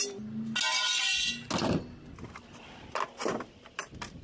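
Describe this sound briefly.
Cordless portable band saw cutting through rusty steel channel.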